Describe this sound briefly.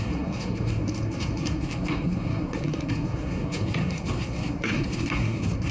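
Paintbrush bristles scrubbing over the metal mechanism of an opened overlock sewing machine to clean out dirt.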